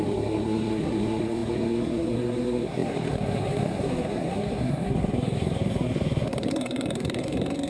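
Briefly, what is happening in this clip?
Rental racing kart's engine running at full throttle, its pitch climbing steadily several times and dropping sharply when the kart slows for the corners.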